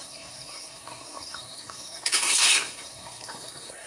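Egg kulambu simmering in a stainless steel pan, with soft bubbling and small ticks. About two seconds in, a metal ladle scrapes against the pan for under a second; this is the loudest sound.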